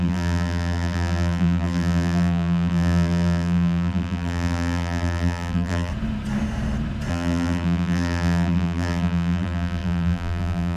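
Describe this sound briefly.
Chevrolet Chevette's four-cylinder engine running and being revved up and down after 26 years parked. It runs on a carburetor that draws a lot of fuel, which the mechanic takes for a clogged jet.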